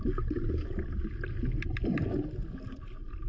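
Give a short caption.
Muffled, rumbling sound of a camera's microphone underwater in shallow water, with irregular knocks and thumps as the net and the men move nearby.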